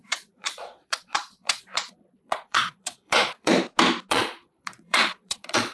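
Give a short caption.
Small neodymium magnetic balls clicking sharply as they snap together and onto a magnet-ball build.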